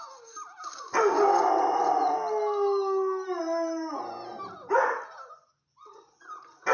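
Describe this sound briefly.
Young Irish red and white setter howling. Two short cries and some faint whines come first.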